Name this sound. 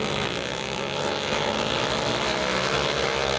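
motorcycle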